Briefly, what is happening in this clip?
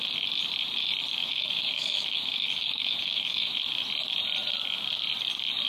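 Steady, high-pitched chorus of wetland insects: a dense, fast-pulsing trill. Faint low frog calls come and go underneath.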